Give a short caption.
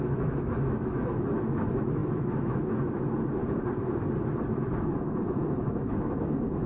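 Interior running sound of a Toei 6300 series subway car with Hitachi GTO-VVVF control, travelling steadily between stations: a dense rumble of wheels on rail with a few steady tones over it and scattered rail-joint clicks.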